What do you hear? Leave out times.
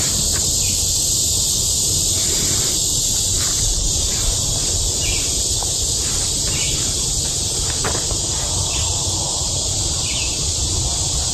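Steady high-pitched chorus of insects in summer woodland, with faint footsteps on the trail now and then.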